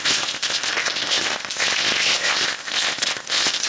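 A clear plastic bag crinkling and rustling as it is handled and turned over in the hands, a dense run of irregular crackles. A brief low hum comes in near the end.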